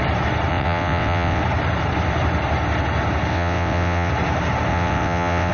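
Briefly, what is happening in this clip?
Tractor-powered wheat thresher running steadily at working speed: the tractor engine and the threshing drum make one continuous machine sound.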